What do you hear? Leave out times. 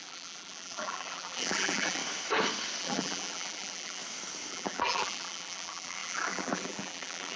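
Steak sizzling steadily as it fries in a metal pan, with a few sharp knocks of a utensil against the pan as the meat is turned.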